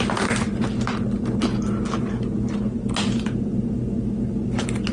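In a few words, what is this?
snack bag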